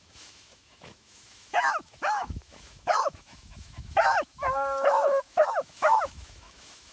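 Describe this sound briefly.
A hound giving mouth on a track.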